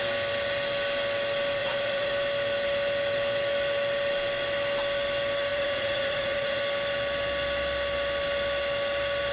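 A steady, unchanging electric hum at one pitch, with higher overtones.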